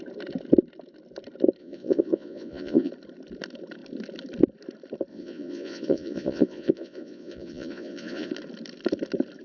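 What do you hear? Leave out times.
Water gurgling and sloshing, with many short clicks and pops throughout.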